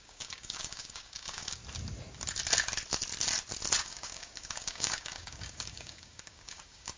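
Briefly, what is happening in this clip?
Clear plastic wrap around a stack of trading cards being torn and crinkled open by hand, in short bursts of rustle with small clicks, with soft handling of a cardboard card box. Quiet overall.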